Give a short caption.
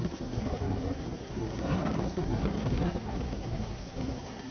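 Onboard sound of an 800 W electric scooter being ridden over brick paving: a loud, steady rumble of wind on the microphone and tyres on the pavers, with a thin whine heard at times.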